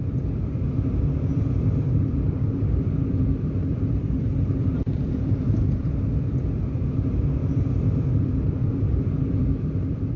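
Steady low road rumble of a moving car heard from inside the cabin, with a faint hum under it.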